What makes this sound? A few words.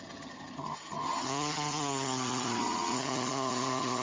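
chainsaw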